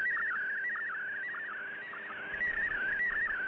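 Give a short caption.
Shortwave radio picture transmission in MFSK64 mode received off the air.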